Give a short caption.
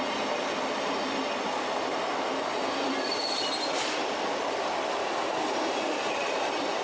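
Electric passenger trains rolling slowly through a station, with clattering wheels on the rails.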